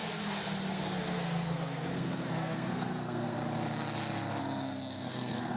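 Mini stock race cars' engines running hard as a pack goes through the turn. It is a loud, steady drone of several engines at overlapping pitches that slowly rise and fall, easing slightly about four and a half seconds in.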